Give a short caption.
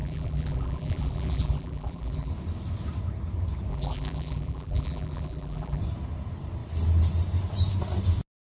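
Plastic bag rustling and being handled close to the microphone, with light scattered pattering and a continuous low rumble underneath.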